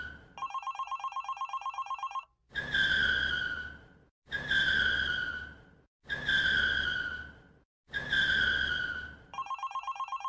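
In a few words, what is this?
tyre squeal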